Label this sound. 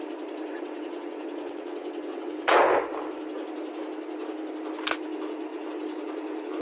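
rifle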